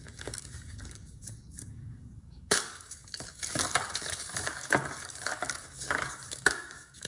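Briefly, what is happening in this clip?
Hands crushing and squeezing loose gym chalk powder and crumbs, a dense crunching crackle.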